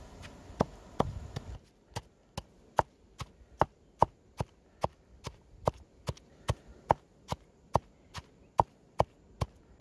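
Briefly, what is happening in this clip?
Wooden pestle pounding salt, red chillies and garlic in a clay mortar.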